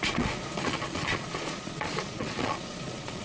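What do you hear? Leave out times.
Blue plastic lid being taken off a plastic salt container.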